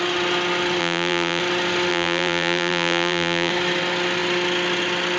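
Car engine idling under the bonnet with the belt-driven AC compressor engaged and the radiator fan running: a steady, even hum with a few constant tones over a whir.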